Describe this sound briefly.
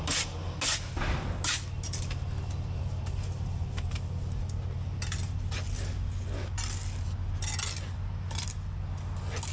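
Steel bricklaying trowels scraping mortar off boards and spreading it on concrete blocks: many short scrapes and metallic clinks over a steady low mechanical hum.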